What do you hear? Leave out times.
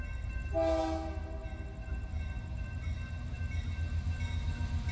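Union Pacific diesel locomotive's air horn sounding the grade-crossing signal as the train approaches: two long blasts, a short one.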